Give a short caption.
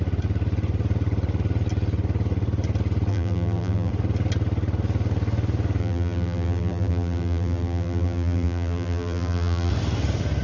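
ATV quad bike engines running steadily at low cruising speed, a constant low engine hum.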